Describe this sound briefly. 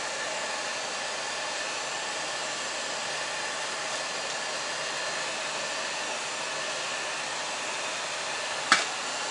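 Electric heat gun running steadily.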